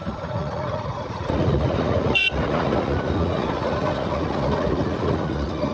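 KTM single-cylinder sport bike running on the move, with engine and road noise that picks up about a second in. A short horn toot sounds about two seconds in.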